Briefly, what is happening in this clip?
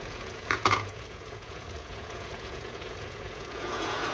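A plastic bowl knocked several times in quick succession against the rim of a steel cooking pot to shake out pounded crayfish.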